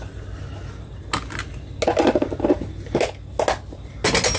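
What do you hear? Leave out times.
Kitchen clatter: dishes and utensils knocking and clinking on a counter.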